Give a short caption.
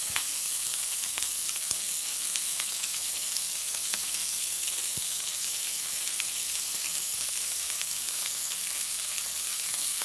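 Garlic and onion sizzling in hot oil in a pan, with a few sharp knocks of a wooden spatula against the pan.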